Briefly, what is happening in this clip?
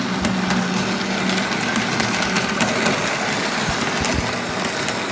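Model of an ETA 515 battery railcar running on the layout's track.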